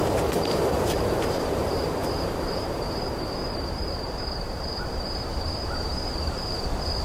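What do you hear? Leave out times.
Crickets chirping faintly.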